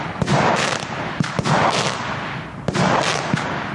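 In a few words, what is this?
fireworks battery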